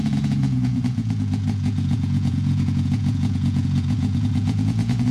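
Redline prototype snowmobile engine running steadily at a nearly constant pitch, close and loud. It cuts in abruptly just after the start.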